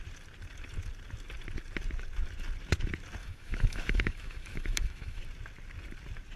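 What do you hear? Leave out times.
Mountain bike riding fast down a rough dirt and gravel trail: a continuous tyre rumble and rattle from the bike, broken by sharp knocks as it hits bumps.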